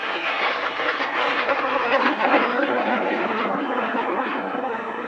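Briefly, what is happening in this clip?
Display jet flying past.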